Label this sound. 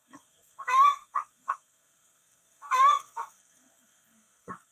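chicken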